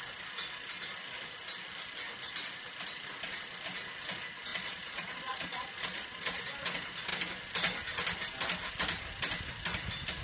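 Motorised drain-cleaning snake running steadily while its cable is fed into a drain cleanout, with quick rattling and clicking of the cable that gets busier in the second half.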